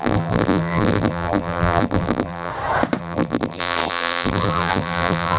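Aerial fireworks display: a rapid series of bangs and crackles from bursting shells, with a spell of hissing about three and a half seconds in.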